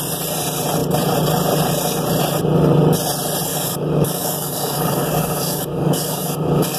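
Drill press running with a sanding drum in its chuck: a steady motor hum, with a scratchy sanding rasp that swells each time the cherry wood bowl is pressed against the drum.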